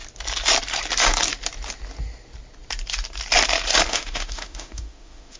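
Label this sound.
card pack wrapper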